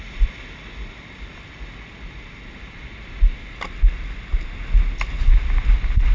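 Steady wash of shallow surf with wind rumbling on the microphone. Low thumps and a few sharp knocks get busier over the last three seconds.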